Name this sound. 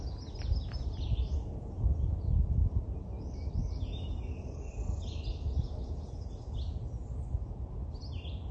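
bird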